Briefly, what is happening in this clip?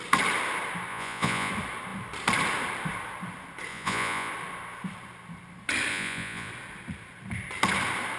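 A squash rally.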